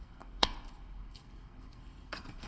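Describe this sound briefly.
Trading cards being handled on a tabletop: a few light, scattered taps and clicks as the stack is squared and shuffled.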